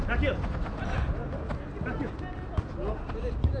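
Players calling and shouting across a soccer pitch, with the sharp thud of a football being kicked near the end.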